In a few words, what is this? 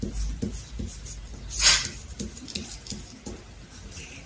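crayon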